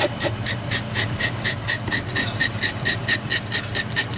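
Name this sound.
fish scaler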